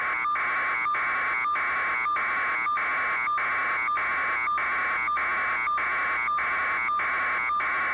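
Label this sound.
buzz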